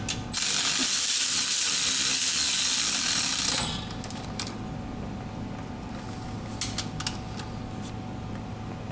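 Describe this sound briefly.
Starter mounting bolts being run in under a car. A ratchet clicks in short runs.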